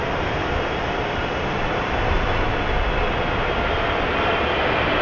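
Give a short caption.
Jet engines of a Boeing 777 airliner on final approach.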